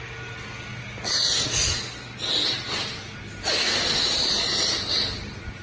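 A person breathing close to the microphone: three noisy breaths, the last and longest lasting about two seconds.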